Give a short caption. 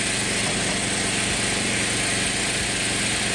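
Small gasoline engine of a pressure washer running steadily at a constant speed.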